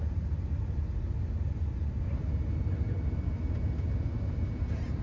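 Claas Lexion combine harvester running, heard from inside its cab as a steady low rumble. The machine is standing still while it starts unloading grain through its auger into a trailer.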